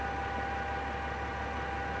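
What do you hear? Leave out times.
CNG Amrep automated side-loader recycling truck idling with a steady whine.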